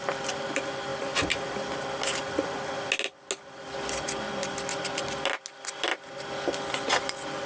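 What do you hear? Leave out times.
A metal spoon clinking and scraping against a metal muffin tin as batter is spooned into the cups: irregular sharp clinks, some loud, over a faint steady hum.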